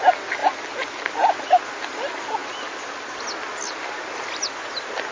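Warthogs grunting and squealing in short nasal calls while feeding on short grass, a quick run of them in the first two and a half seconds. Later a few thin, high bird chirps sound over a steady hiss of wind in longer grass.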